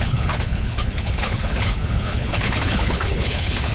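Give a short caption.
Boxcars of a freight train rolling past with a steady low rumble, their wheels clicking over the rail joints.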